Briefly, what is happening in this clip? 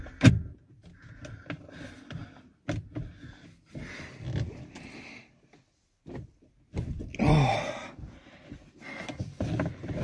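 Irregular knocks, clicks and plastic rattles from a Honda Civic's steering wheel and airbag trim being pried and tugged at by hand and with a screwdriver. The parts are stuck and will not come free.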